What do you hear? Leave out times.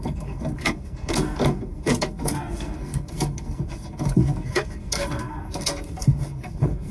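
Hand tubing cutter being turned around a copper water pipe, with irregular light clicks and scraping as the cutter wheel works into the pipe.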